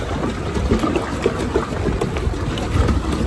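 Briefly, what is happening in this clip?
Pedal paddle boat's paddle wheel churning and splashing the water.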